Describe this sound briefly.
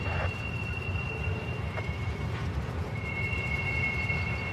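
Intermodal freight train cars carrying truck trailers rolling past with a steady low rumble, over which the wheels squeal in thin, steady high tones.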